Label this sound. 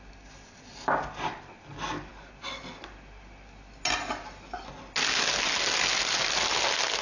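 plastic bag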